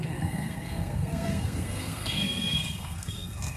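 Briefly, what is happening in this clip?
Steady low rumble of motorcycle engines and street traffic.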